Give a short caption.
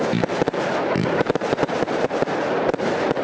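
Aerial fireworks going off in a dense, unbroken barrage: many bangs and crackles overlapping, with no pause.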